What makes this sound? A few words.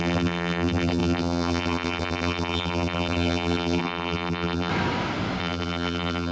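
fire siren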